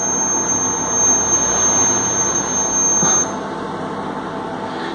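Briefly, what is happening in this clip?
Piezo buzzer of a homemade laser-tripwire alarm circuit sounding one steady high-pitched tone.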